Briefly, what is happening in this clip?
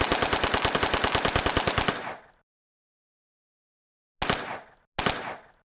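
Uzi submachine gun firing on full automatic.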